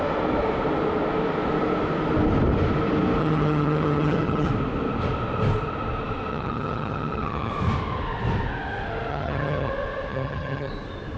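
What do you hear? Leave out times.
A Yokohama Municipal Subway Green Line train, a linear-motor metro, approaching through the tunnel and pulling into an underground station platform, with a steady rumble.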